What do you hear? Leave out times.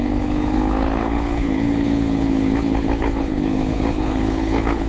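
Honda XRE 300's single-cylinder four-stroke engine running through an aftermarket Doré exhaust while riding. The revs dip and climb again several times as the throttle is eased and reopened.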